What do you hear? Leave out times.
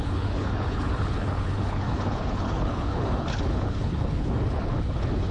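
Motorbike engine running steadily while riding, a constant low hum under a broad rush of wind and road noise.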